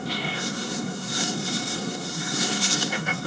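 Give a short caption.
Domestic cat meowing.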